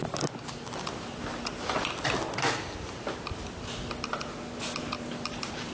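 Handling noise from a phone camera being moved around: irregular clicks and taps, louder around two seconds in, over a faint steady hum.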